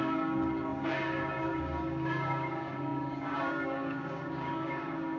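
Church bells ringing, several bells overlapping, with fresh strikes about every second and their tones hanging on between them; the sound cuts off suddenly near the end.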